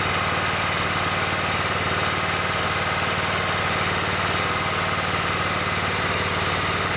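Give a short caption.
John Deere LT150 lawn tractor's Kohler engine running steadily after its cylinder head gasket job.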